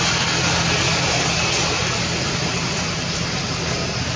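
Low, steady engine hum that slowly fades.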